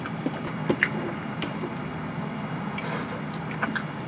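Close-miked chewing of chocolate cake: faint wet mouth sounds with a few small clicks, the sharpest about a second in.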